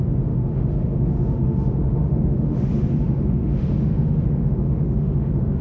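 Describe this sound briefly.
HO scale model train running on the layout: a steady low hum and rumble with a few constant tones.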